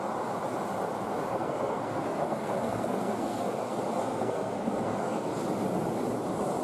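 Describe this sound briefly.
A Keihan electric train running past on the Main Line, with the loud rolling noise of wheels on rails.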